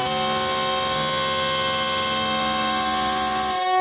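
Pakistan Railways diesel locomotive's air horn sounding one long, loud blast of several tones at once as the locomotive pulls past close by.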